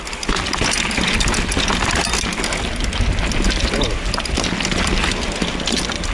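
Mountain bike riding down a rough dirt trail: tyres rolling over dirt and the bike rattling, with many short knocks and clicks as it goes over bumps and ruts, over a steady low rumble of wind on the microphone.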